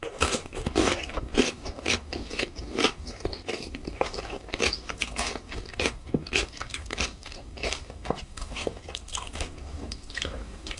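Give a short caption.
Close-miked biting and chewing of sauced fried chicken drumsticks: the crisp coating crunches and crackles in a constant stream of small clicks.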